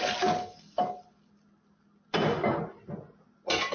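Liquid poured from a cast iron skillet splashing into a stainless steel pressure cooker pot, with a metal clink about a second in. A little over two seconds in, a loud clank of cookware set down on the stove grate, followed by a few lighter clinks near the end.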